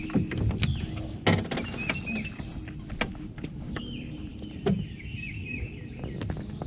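Wild birds chirping, with a quick run of high chirps about one and a half seconds in, over a few light knocks and clicks from gear being handled in a small boat.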